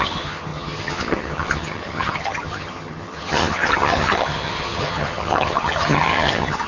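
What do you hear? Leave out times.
Shallow sea water lapping and splashing close by, with scattered small irregular clicks and knocks.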